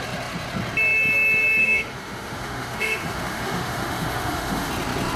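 Small narrow-gauge diesel locomotive sounding its horn: one steady blast about a second long, then a short toot, with the engine running underneath as it approaches.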